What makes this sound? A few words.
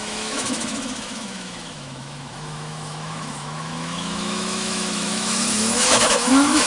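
car engine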